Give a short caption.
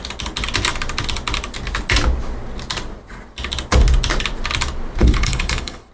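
Typing on a computer keyboard: irregular runs of key clicks.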